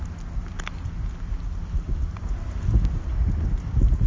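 Low, uneven rumble of wind and handling noise on a phone microphone carried by someone walking, growing louder about three seconds in, with a few light clicks.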